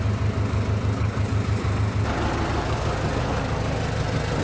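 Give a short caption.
An engine running steadily with a low hum.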